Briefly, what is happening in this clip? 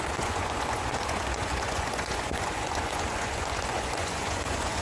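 Steady rain falling, with many individual drops tapping close by.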